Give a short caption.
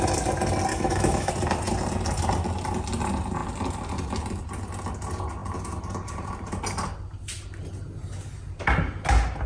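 Hot water poured from a stainless steel kettle into a glass French press of ground coffee: a steady pour whose pitch rises slowly as the press fills.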